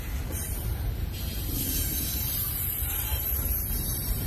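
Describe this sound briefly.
Union Pacific double-stack intermodal train rolling past at close range: a steady rumble of container well cars on the rails, with a high hiss of wheel noise.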